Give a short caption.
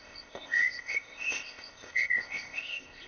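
Someone whistling a tune: a run of short, clear notes that step up and down in pitch.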